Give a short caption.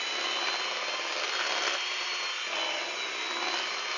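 Electric hand mixer running steadily, its beaters churning cake batter in a plastic bowl. The motor gives a steady high whine that wavers slightly in pitch.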